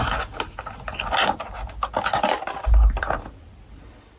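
Small cardboard box handled in the fingers: scattered light clicks, taps and scrapes, with a low bump about three seconds in, fading out soon after.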